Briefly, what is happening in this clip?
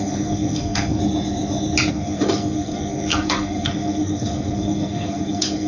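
Person eating chicken curry by hand.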